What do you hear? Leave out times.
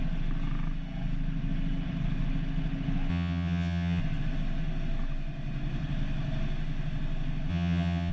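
Cummins NH-180 turbocharged inline-six diesel of an International F-210D dump truck running steadily under way on a dirt road, heard from inside the cab as a constant low drone.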